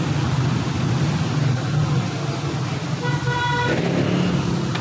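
A car engine running with a steady low hum, and a short car-horn toot a little over three seconds in, lasting under a second.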